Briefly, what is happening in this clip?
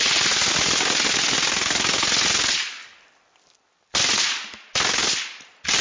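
Suppressed full-auto M16-type rifle, a Lage MAX-11/15 upper with a Tactical Innovations TAC16 suppressor, firing 5.56/.223 in bursts.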